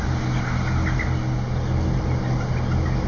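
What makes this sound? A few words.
drone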